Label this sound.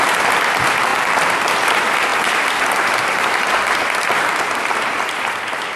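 crowd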